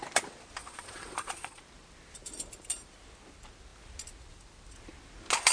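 Scattered clicks and light scrapes of small metal tools handled over a steel fire bowl, with a louder metallic clink near the end as a steel fire striker is set down on the bowl.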